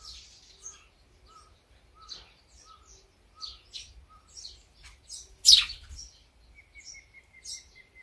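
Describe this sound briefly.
Small wild birds chirping.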